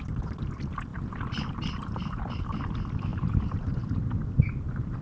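Vegetable oil pouring faintly from a plastic gallon jug into a car engine's oil filler.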